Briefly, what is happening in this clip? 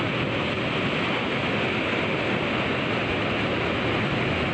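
Sea surf breaking and washing over boulders at the shore: a loud, steady rush of water with no single crash standing out.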